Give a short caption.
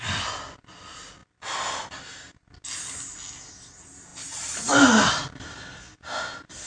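A man breathing hard through a set of heavy barbell deadlifts.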